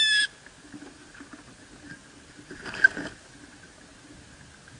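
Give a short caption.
Blue jay calling.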